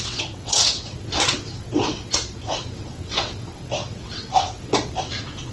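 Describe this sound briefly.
Fried papad being bitten and chewed.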